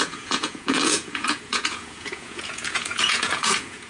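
Key working the lock of a steel cash box and the metal lid being opened: a run of sharp metallic clicks and knocks, the strongest about a second in and a quick cluster near the end.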